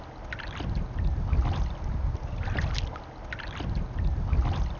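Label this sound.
rowboat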